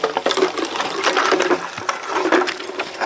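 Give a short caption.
Green bamboo pole dragged over the ground, scraping and crackling irregularly through dry leaves, twigs and brush.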